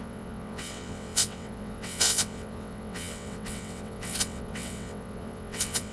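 MIG welder laying short tack welds on a sheet-steel floor pan: about half a dozen brief bursts, each well under half a second, over a steady hum.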